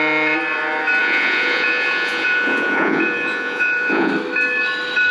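Lionel O-gauge Southern Pacific Daylight steam locomotive's onboard sound system blowing its chord whistle for about a second and a half, then slow steam chuffs about a second apart as it rolls along.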